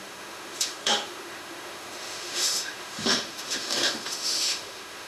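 Utensil clinking and knocking against a metal pressure cooker while soaked whole black lentils (sabut masoor) are tipped into its water: two light knocks about half a second in, a louder knock about halfway, and soft rushing between them.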